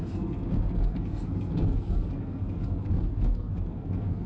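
Road noise inside a moving car: a steady low rumble of tyres and engine, with faint irregular ticks over it.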